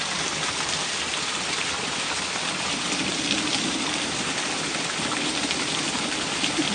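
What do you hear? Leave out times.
Heavy rain falling steadily on garden foliage and a paved patio in a storm, an even hiss with a few sharper drop taps.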